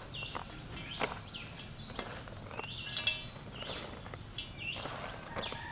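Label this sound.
bowl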